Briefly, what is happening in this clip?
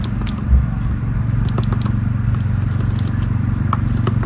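A machine running with a steady low hum.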